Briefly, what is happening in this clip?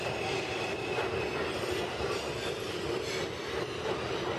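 New York City Subway 5 train running into an underground station and slowing to a stop.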